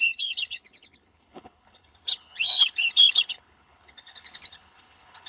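A songbird singing in warbling phrases of rapid, looping high notes: two loud phrases about three seconds apart, then a shorter, fainter one near the end.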